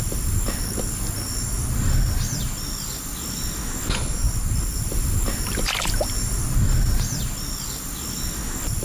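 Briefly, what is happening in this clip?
Outdoor ambience.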